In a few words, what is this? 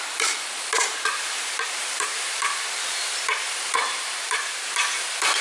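tool strikes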